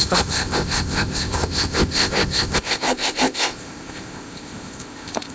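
Hand saw cutting branch stubs off a birch pole in quick, even back-and-forth strokes, about six a second, that stop about three and a half seconds in.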